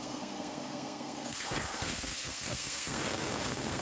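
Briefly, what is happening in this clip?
CNC plasma cutter torch hissing loudly as its arc cuts steel plate, with a steady hum underneath.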